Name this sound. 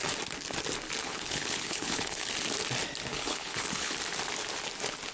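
plastic mailer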